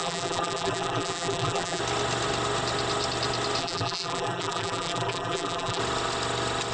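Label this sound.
applause, film projector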